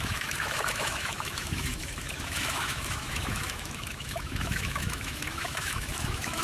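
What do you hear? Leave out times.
Splashing and trickling water as a dense mass of stinging catfish thrashes in the shallow water of a drawn-up net and is scooped out with a plastic basket, a busy patter of small splashes.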